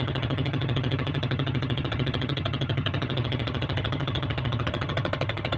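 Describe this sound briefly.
Small boat engine running steadily under way, heard from aboard the boat, a low hum with a fast, even pulsing.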